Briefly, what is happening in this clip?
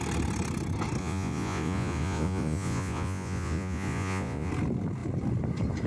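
Diesel farm tractor engine running under load as it tows a trolley heavily loaded with soil.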